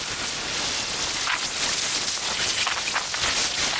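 A garden-hose foam blaster spraying a thin, watery foam onto a car's body panels, heard as a steady hiss of spatter like rain on a surface. Two brief ticks come through, one about one and a half seconds in and one near three seconds.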